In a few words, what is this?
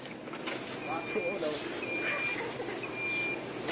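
cart beeper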